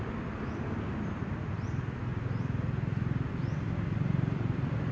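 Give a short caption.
Steady low outdoor rumble with a few faint, short high chirps now and then.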